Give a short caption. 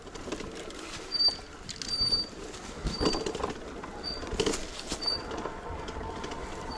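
Riding noise from an electric bike going off road.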